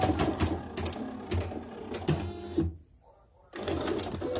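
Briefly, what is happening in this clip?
CNY portable embroidery machine stitching a test design.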